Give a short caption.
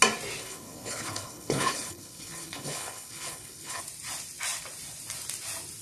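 Onion and chilli-powder masala sizzling in a nonstick frying pan while a spatula stirs and scrapes through it.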